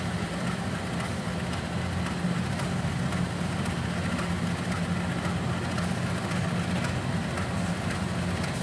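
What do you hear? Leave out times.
CC203 9818 diesel-electric locomotive's engine running steadily as the locomotive pulls its train slowly away, with the crisp, crackly note that railfans prize.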